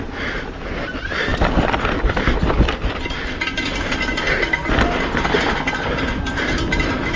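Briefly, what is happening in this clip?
Downhill mountain bike descending a rocky course at race speed: steady rattle and clatter of the bike, chain and tyres over rock, with low wind rumble on the helmet-camera microphone. A few harder hits stand out.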